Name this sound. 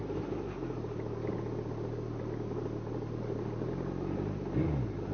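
motorcycle engine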